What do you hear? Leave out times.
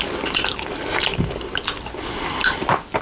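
Close-miked biting and chewing of BHC fried cheese balls, the crisp fried coating crunching in rapid, irregular crackles.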